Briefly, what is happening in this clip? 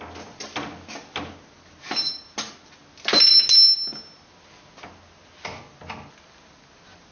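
Scattered knocks and clatters, irregularly spaced.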